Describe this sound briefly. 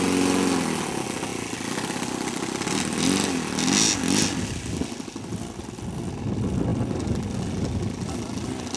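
A model airplane's Saito FA-62 four-stroke glow engine running under changing throttle. Its pitch rises and falls.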